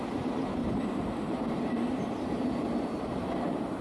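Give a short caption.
Thameslink Class 700 electric multiple unit running along the track as it pulls away, a steady rumble of wheels on rail that slowly fades.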